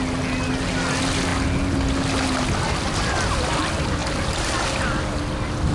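Outdoor lakeshore ambience: wind rushing over the microphone with water, under a steady low hum that drops out about two and a half seconds in and returns near the end, and faint high chirps.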